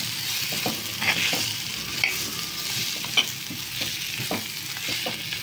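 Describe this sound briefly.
Drumstick pieces and onion-tomato masala sizzling in oil in a clay pot, stirred with a steel spoon that scrapes and clicks against the pot at irregular moments over a steady hiss.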